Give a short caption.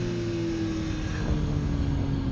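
Sport motorcycle engine running at road speed under heavy wind rush on the helmet microphone.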